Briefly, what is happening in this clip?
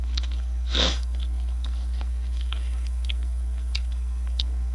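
A person chewing cup noodles close to the microphone, with small mouth and spoon clicks, over a steady low hum.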